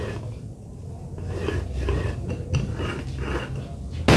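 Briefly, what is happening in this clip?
Rolling pin rolling out laminated dough on a work table: a low rumble from the rolling.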